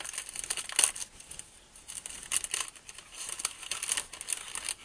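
Clear plastic packaging crinkling and rustling in irregular bursts as hands pull the bag open and slide out a sheet of rubber stamps.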